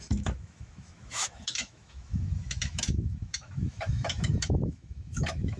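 Hand tools being worked on a car's wheels during a tyre change: irregular metal clicks and knocks over uneven low thumps.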